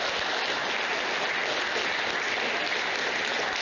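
An audience applauding: many people clapping together at a steady level.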